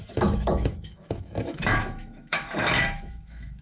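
Steel band clamps and a driveshaft handled during a CV joint boot fitting: several knocks and clinks with metal scraping on metal, the longest scrape about three seconds in.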